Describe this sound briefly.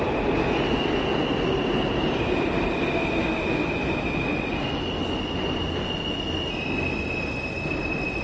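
R160A subway train pulling into the station and braking to a stop.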